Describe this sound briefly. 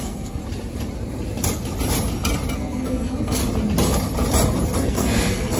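Passenger cars of a steam excursion train rolling past on the track: a low rumble of wheels with irregular clicks and knocks, growing louder as the cars come closer.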